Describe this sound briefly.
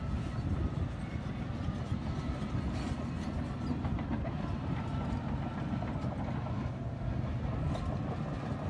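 Crawler bulldozer at work: its diesel engine running steadily under load while its steel tracks clank and squeal, with scattered sharp metallic clicks.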